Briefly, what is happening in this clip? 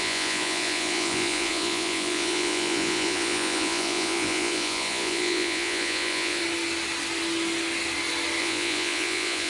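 Electrolux Ergorapido cordless handheld vacuum running steadily with its small brush nozzle on a baseboard: a constant motor hum over the rush of air.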